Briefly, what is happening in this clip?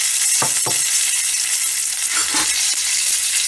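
Hot sesame oil sizzling steadily in a stainless steel pan as the tempering and freshly added sambar powder fry.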